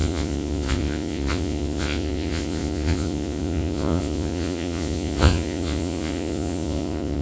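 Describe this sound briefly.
Wood fire crackling in a clay hearth with scattered sharp clicks and a few knocks, over a steady mechanical hum.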